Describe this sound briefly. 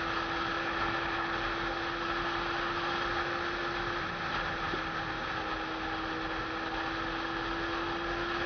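Kawasaki Z800's inline-four engine running steadily while the motorcycle cruises, over a steady rush of wind.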